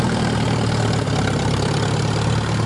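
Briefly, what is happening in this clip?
Klemm 35D light monoplane's small four-cylinder inverted inline piston engine idling with the propeller turning as the aircraft taxies slowly on grass, a steady low drone. The sound dips sharply for an instant a little before the three-quarter mark.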